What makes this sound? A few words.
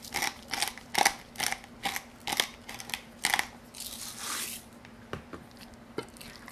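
spoon mixing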